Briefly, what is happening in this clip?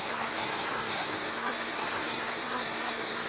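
Waterfall rushing steadily.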